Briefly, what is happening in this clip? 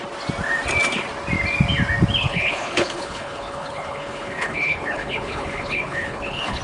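Worx Landroid M700 robot lawn mower running while stuck, its rear drive wheels turning in soil they have dug into, one forward and one backward.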